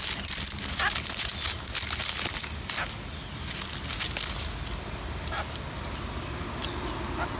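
Leaves and twigs rustling and crackling for about three seconds, with another short rustle around three and a half seconds in, as a bird moves through the foliage. A few faint, short, rising bird calls come through here and there.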